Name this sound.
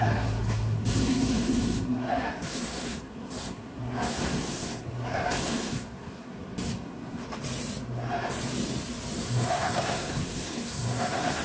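spray gun, sanding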